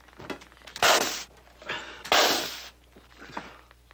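Two loud, sharp bangs, one about a second in and one just after two seconds, each dying away over about half a second. A smaller bang falls just before the second one, and a few faint knocks come later.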